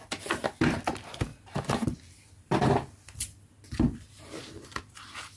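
A deck of oracle cards being handled and taken out of its cardboard box: irregular taps and knocks of card against box and table, with soft sliding and rustling between.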